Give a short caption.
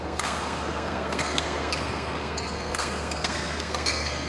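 Badminton rally.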